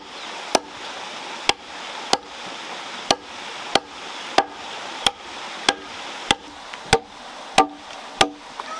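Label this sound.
axe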